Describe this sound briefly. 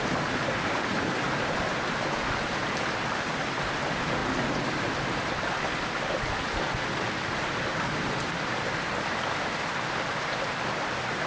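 Steady rain falling during a thunderstorm, an even hiss that holds level throughout.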